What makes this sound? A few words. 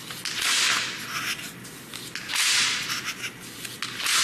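page turning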